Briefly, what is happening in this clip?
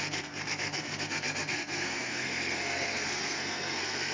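Rear tyres of a Mercedes W124 with a swapped-in M113 5.0 V8 spinning on asphalt in a burnout: loud tyre noise over the engine held at a steady pitch.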